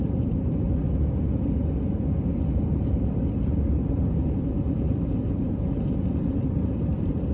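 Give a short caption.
Steady low engine and rushing-air noise heard from inside an Airbus A319's passenger cabin as the jet climbs just after takeoff.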